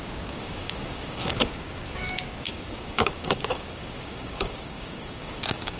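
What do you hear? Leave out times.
Small plastic Lego pieces being handled and pressed together: scattered sharp clicks and taps at irregular intervals.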